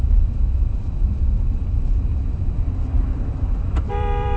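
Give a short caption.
Steady low road and engine rumble heard from inside a moving car.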